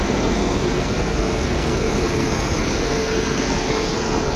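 Indian Railways WAP-7 electric locomotive moving slowly past close by, a loud steady running noise with a steady hum.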